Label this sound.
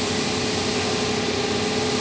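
transporter engine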